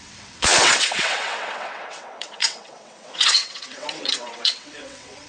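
A single rifle shot from a Weatherby bolt-action rifle in .243 Winchester about half a second in, with an echo that dies away over a second or so. A few sharp clicks follow.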